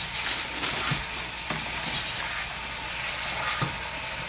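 Ribeye steak sizzling in a hot frying pan: a steady hiss broken by irregular spitting crackles, with a few light knocks of a fork against the pan as the steak is worked.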